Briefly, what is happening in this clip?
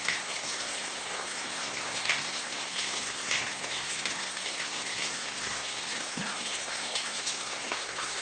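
Gentle rain falling steadily.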